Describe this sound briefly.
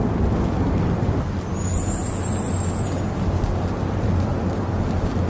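Okonomiyaki sizzling on a large flat-top griddle as a steady rushing hiss.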